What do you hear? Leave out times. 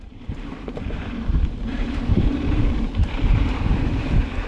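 Wind buffeting the microphone and the rumble of a mountain bike rolling down a dirt trail.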